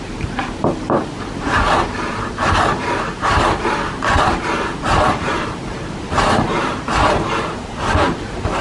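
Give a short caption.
Kitchen knife slicing orange peel into strips on a wooden cutting board: a run of short, irregular chops and scrapes as the blade meets the board, with a few sharper knocks.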